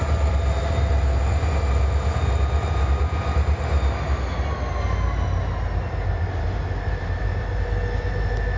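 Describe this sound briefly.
Norfolk Southern freight train with EMD SD40-2 diesel locomotives passing under power.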